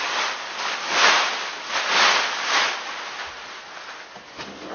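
Rustling and swishing as a new mattress is dragged and shifted into place on a slatted bed frame, with its plastic wrapping crinkling. There are several loud swishes in the first three seconds, then quieter shuffling.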